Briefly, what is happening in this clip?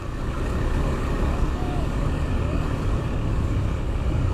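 KTM 390's single-cylinder engine running steadily while the motorcycle is ridden, a continuous low rumble mixed with road and wind noise.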